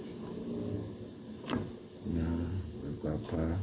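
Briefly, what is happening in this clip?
An insect trilling steadily, a high-pitched sound in fast even pulses. Over it come a few sharp metallic clicks.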